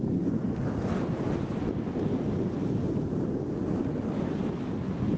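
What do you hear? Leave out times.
Small surf breaking and washing in at the water's edge, a steady wash of water noise with a few swells, under a low rumble of wind buffeting the microphone.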